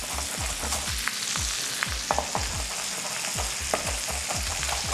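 Blue swimmer crab frying in a pan with a steady sizzle, while a knife chops fresh coriander on a wooden board in quick, repeated knocks, a few a second.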